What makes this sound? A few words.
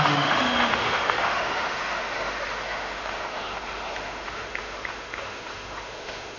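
announcer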